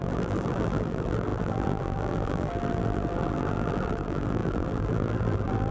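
Steady wind rush and engine noise of a Yamaha TMAX maxi-scooter being ridden at speed, picked up by an action camera on the bike.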